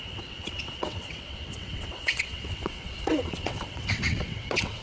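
Tennis rally on a hard court: a string of sharp ball strikes and bounces at uneven intervals, with the players' footsteps, over a steady high-pitched insect drone.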